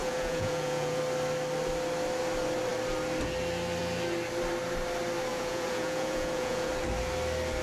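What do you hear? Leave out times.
Canister vacuum cleaner running steadily, a constant hum over the rush of air, as its floor head is pushed over a rug.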